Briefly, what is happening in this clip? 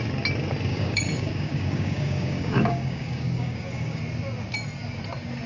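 Scattered metallic clicks and clinks of a socket wrench and steel wheel lug nuts as the nuts are loosened and taken off.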